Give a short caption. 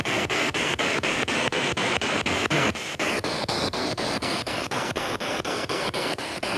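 P-SB7 spirit box sweeping through radio stations: a steady rush of static, chopped into rapid even steps as it jumps from channel to channel.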